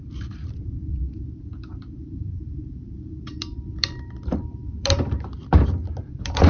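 A hand crimping tool being loaded and squeezed onto a wire pin terminal: a series of sharp metallic clicks starting about three seconds in, the loudest near the end as the jaws close, over a low steady hum.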